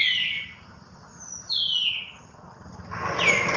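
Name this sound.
animal call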